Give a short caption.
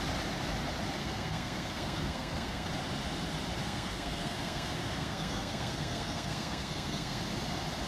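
Small mountain waterfall cascading over rocks into a pool: a steady, loud rush of falling water.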